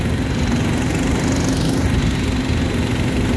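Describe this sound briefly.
Small single-cylinder engine of a Snowdog motorized tow unit, running steadily as it pulls two sleds over snow.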